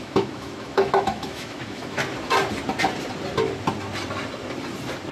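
Scattered short knocks and clinks of kitchen utensils and pans being handled on a worktop, about one every second, the loudest a sharp clatter about five seconds in.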